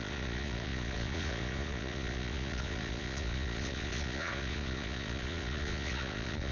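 Chef's knife cutting raw chicken on a plastic cutting board: a few soft knocks and scrapes of the blade on the board, the sharpest knock about two-thirds of the way through. A steady low hum lies underneath.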